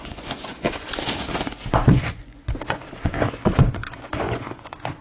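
Plastic shrink wrap rustling as it is pulled off a cardboard box of trading cards, then the box being opened and handled, with scattered light clicks and two dull thumps about one and a half and three and a half seconds in.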